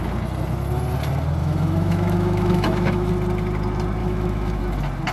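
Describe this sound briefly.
Compact tractor's engine running while its rear-mounted forestry mulcher chops brush.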